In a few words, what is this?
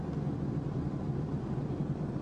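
vehicle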